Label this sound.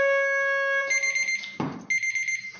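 timer alarm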